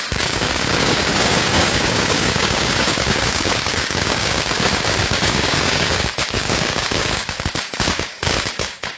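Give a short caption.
Bright Star ground fountain firework spraying with a steady hiss.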